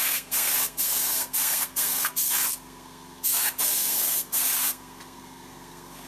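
Compressed-air gravity-feed spray gun spraying paint onto a bicycle frame in short hissing bursts, about two a second, with a brief pause near the middle. The spraying stops about five seconds in, leaving a steady low hum.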